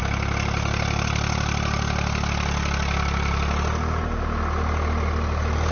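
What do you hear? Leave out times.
Swaraj tractor's diesel engine running and revving up and down while towing a trolley loaded with mud.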